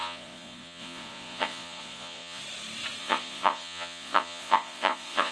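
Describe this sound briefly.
Butter sizzling as it melts in a hot non-stick pot and is stirred with a plastic spatula.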